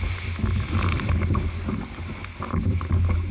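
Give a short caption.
Sea swell surging and splashing around a kayak in a small sea cave, heard from a camera on the bow, rising and falling in loud irregular surges with a deep rumble underneath.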